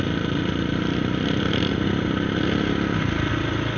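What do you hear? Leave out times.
Sport ATV engine running steadily under way, heard from the rider's own quad, with only slight rises and falls in speed.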